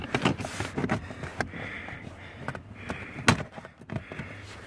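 Plastic lower dash trim panel being pushed onto its retaining tabs: scattered clicks and knocks with plastic rubbing and scraping between them, the loudest knock about three and a half seconds in.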